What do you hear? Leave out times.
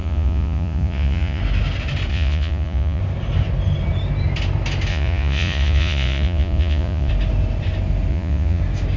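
Slow intermodal freight train of pocket wagons carrying lorry trailers rolling past, a steady low rumble of wheels on rails that grows louder.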